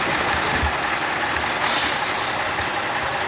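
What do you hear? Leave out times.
Heavy diesel tractor-trailer running as it is manoeuvred slowly, its engine a steady low hum.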